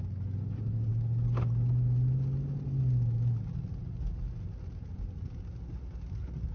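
Dodge Charger R/T's 5.7-litre Hemi V8 heard from inside the cabin, pulling away from a stop with its exhaust valves closed in eco mode. The engine note rises for a couple of seconds, falls back at an upshift about three and a half seconds in, then settles into a steady cruise. A single click sounds about one and a half seconds in.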